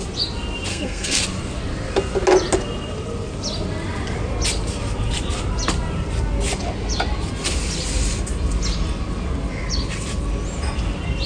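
Hollow plastic knocks and clicks as a toy cricket wicket set's plastic stumps are pushed into their base and the bails handled, with one sharper knock about two and a half seconds in. Faint bird chirps now and then behind it.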